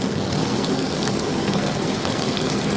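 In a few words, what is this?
simmering food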